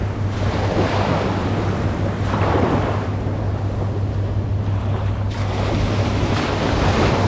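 Small ocean waves breaking and washing in shallow surf, with wind buffeting the microphone. The wash swells a few times: about half a second in, around two and a half seconds in, and again near the end.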